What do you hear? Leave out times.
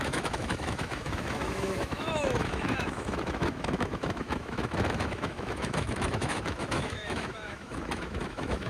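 Turbocharged three-cylinder engine of a Can-Am Maverick X3 XRS side-by-side accelerating hard.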